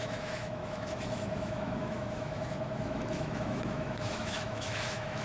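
Steady room noise with a constant tone, and a few faint rustles and clicks.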